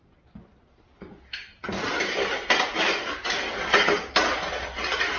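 A few light metal knocks, then from about one and a half seconds in, repeated scraping strokes of metal on metal, about two or three a second: the rough cut edges of an exhaust pipe being cleaned up.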